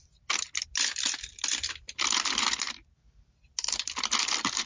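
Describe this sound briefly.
Makeup brushes and plastic cosmetic items clattering and rattling as a hand rummages through a drawer and drops brushes into a plastic basket, in stretches of busy clicking with short pauses.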